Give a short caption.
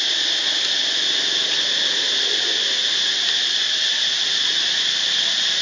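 Steady, high-pitched insect chorus that drones without a break.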